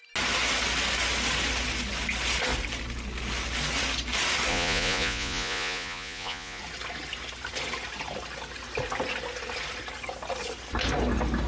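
Kitchen tap running onto mung bean sprouts being rinsed in a metal mesh strainer over a basin in the sink, starting suddenly and easing off after about six seconds. A few sharp clacks come through the water.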